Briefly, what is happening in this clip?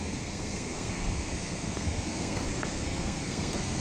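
Steady rush of water from the Rispana River tumbling down a waterfall, with a few faint clicks over it.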